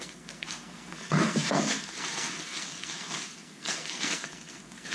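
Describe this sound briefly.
Plastic and paper packaging rustling and crinkling as a part is unwrapped by hand.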